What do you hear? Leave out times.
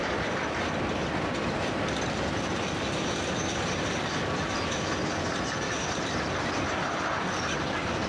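Excavator-mounted road header, a rotary cutting drum on a Komatsu PC228, grinding into rock. The grinding rattle is steady and dense and does not let up.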